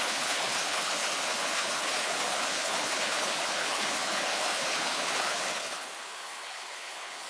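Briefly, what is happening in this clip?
Rushing water from a waterfall pouring over rock: a steady, loud rush with no pauses.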